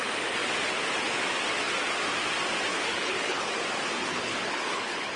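Steady rushing of water: a loud, even hiss that eases off a little near the end.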